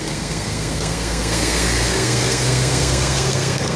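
A motor vehicle's engine running nearby, a low hum that swells in the middle and eases off near the end.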